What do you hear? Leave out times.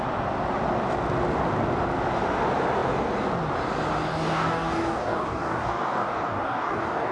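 Heavy traffic on a dual carriageway: lorries and cars passing with diesel engine hum over continuous tyre and road noise.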